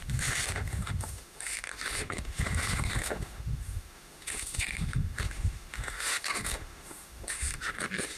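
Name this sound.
paper pages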